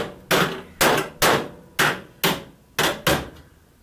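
Hammer blows on a sheet-metal car sill panel: about ten sharp metallic knocks at roughly two a second, each ringing briefly.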